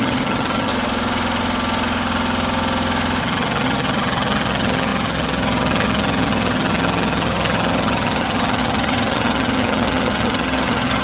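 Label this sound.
diesel engine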